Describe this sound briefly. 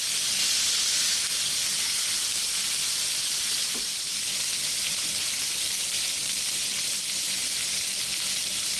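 Lamb chops frying in olive oil on a flat griddle pan, a steady sizzle throughout.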